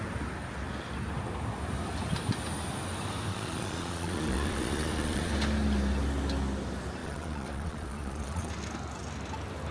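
Busy city-street traffic at an intersection, with a low engine rumble from a vehicle passing close that swells from about four seconds in and fades by about seven.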